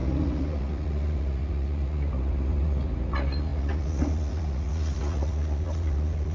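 Diesel engines of a JCB backhoe loader and a tracked excavator running with a steady low drone. From about three and a half seconds in, short clatters and scrapes of rock and soil as the excavator bucket digs into the bank.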